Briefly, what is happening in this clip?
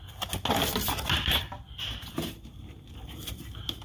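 Plastic engine-bay trim being pried and pulled free by hand: irregular clicks, snaps and scraping rustles in short bursts.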